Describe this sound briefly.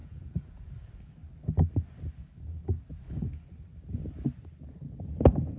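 Irregular low thumps and knocks from someone walking across a tiled floor while holding the camera: footsteps mixed with handling bumps, some sharper than others.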